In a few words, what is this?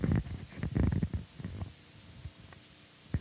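audio noise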